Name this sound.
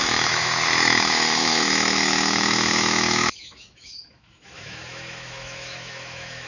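power saw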